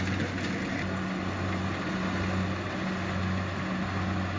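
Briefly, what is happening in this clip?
Tracked rice combine harvester's engine running steadily under harvesting load, a loud continuous drone.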